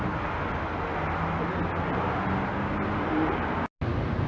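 Steady street ambience of road traffic with faint distant voices. The sound cuts out for a moment near the end, at an edit.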